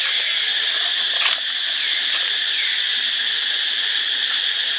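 Insects droning steadily in a high, even chorus, with one sharp click about one and a half seconds in.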